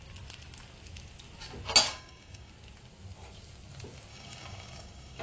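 Thin rice-flour crepe sizzling gently in an oiled pan, while a flat spatula scrapes and taps against the pan as the crepe is folded over its filling. A sharp metallic clank comes about two seconds in, with a smaller knock later.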